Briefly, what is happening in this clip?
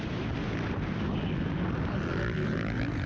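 Motocross bike engine at race throttle, its pitch rising and falling as the rider opens and closes the throttle through the corners. Heard close up from the rider's helmet camera.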